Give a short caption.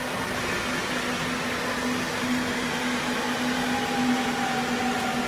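Electric regional multiple unit slowing into a station platform.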